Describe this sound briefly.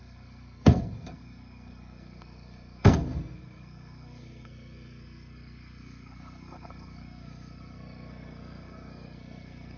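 Portable generator running steadily.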